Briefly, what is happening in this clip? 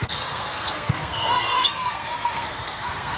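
Indoor volleyball play in a large hall: sharp ball hits and shoe squeaks on the court over a steady din of shouting players and spectators.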